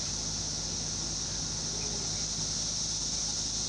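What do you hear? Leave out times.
Chorus of Brood X periodical cicadas (17-year cicadas) singing: many insects at once making a continuous high-pitched drone that holds steady throughout.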